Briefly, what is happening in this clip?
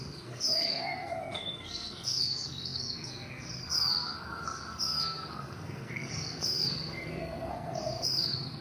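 Female white-eye (vành khuyên) calling.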